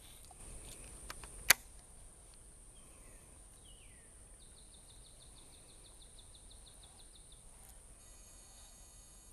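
A bird singing a rapid, even trill of about seven notes a second for some three seconds in the middle, after a short falling call. A single sharp click sounds just under two seconds in, over quiet creekside background.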